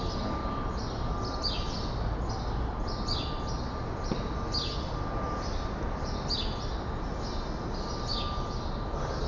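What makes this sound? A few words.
bird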